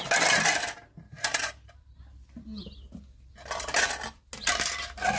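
Several short bursts of clattering and clinking as household things are handled, with quiet gaps between them.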